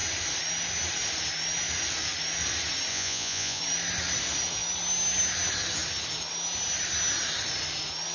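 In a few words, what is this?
angle grinder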